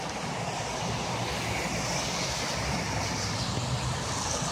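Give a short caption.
IVECO Daily minibus pulling away from a stop and accelerating into traffic, its engine running under load amid steady road noise from other vehicles.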